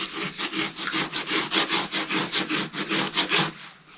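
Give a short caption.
Cloth being cut by hand: a fast run of short rasping strokes.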